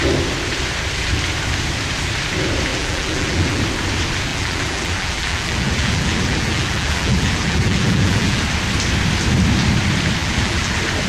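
Steady rain with low rumbles of thunder that swell past the middle, and a sharp thump near the end.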